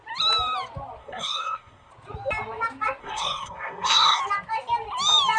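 A cat meowing repeatedly, about six meows, each rising and then falling in pitch. Two come early, then after a short pause four more follow close together.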